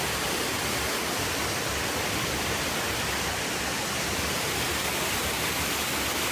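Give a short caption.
Creek waterfall rushing steadily over a rock ledge, an even, continuous hiss of falling water.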